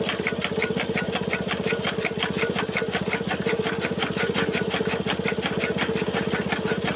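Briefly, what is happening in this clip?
Small petrol engine running steadily, belt-driving a flywheel chaff cutter (toka) that chops green fodder with a fast, even rhythm.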